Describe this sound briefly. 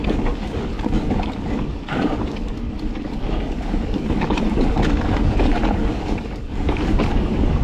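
Forme electric mountain bike ridden along a rough dirt trail: tyres rolling and the bike rattling, with repeated short knocks and clatters over the bumps.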